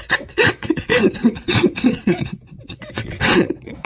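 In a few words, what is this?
laughter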